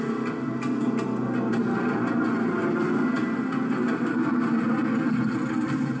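Motorcycle engine running on a film trailer's soundtrack, heard through a television speaker, with faint irregular ticking over the engine.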